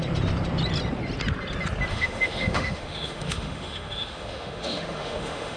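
Boat motor running at a steady low rumble, with a few faint knocks and faint high chirping in the background.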